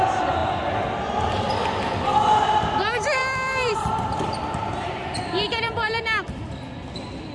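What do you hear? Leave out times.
Basketball game on an indoor court.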